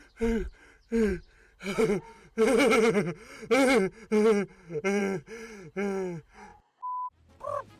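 A man's voice moaning and groaning with pleasure, about ten drawn-out 'oh's and 'ah's in a row that rise and fall in pitch. They stop about six and a half seconds in, and a short single-tone beep follows.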